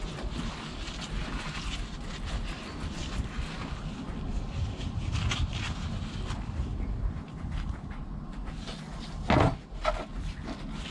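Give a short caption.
Workbench handling of the vacuum pump's parts: small clicks, taps and rustles from gloved hands working metal pieces in a plastic tub.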